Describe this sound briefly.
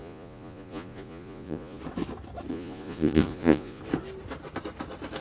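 Utility knife cutting through automotive carpet while the carpet is tugged and shifted: a run of irregular short scratches, rasps and ticks.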